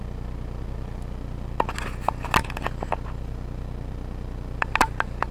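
Sharp knocks and clicks of a fishing rod and baitcasting reel being handled, in two quick clusters about one and a half and four and a half seconds in, followed by a brief low hum near the end.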